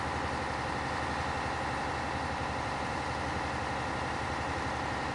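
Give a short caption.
Scania P113HL fire truck's six-cylinder diesel engine running steadily, with a steady whine over it.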